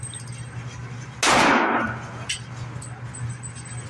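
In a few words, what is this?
pistol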